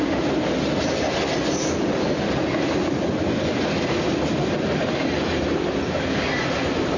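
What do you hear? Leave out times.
A long mixed freight train of covered hoppers, tank cars and containers rolling steadily past, its wheels clattering over the rails, with brief high squeals from the wheels now and then.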